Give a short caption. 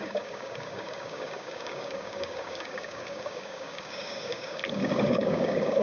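Scuba diver breathing through a regulator underwater.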